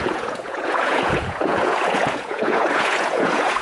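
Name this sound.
water splash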